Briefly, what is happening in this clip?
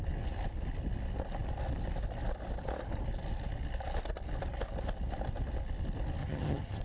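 Downhill mountain bike ridden fast over a dirt trail: a steady, loud rumble of wind on the camera microphone and tyres rolling on dirt. Frequent small knocks and rattles come from the bike over bumps.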